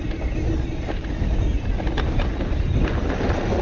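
Santa Cruz Megatower mountain bike riding down a dry, dusty dirt trail: steady rumble of tyres on loose ground and wind on the camera microphone, with a few sharp knocks and rattles from bumps.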